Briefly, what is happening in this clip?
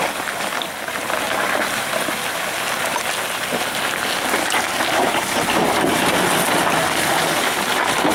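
Suzuki Jimny driving over a rocky dirt track, its engine running and tyres crunching and crackling over gravel and loose stones.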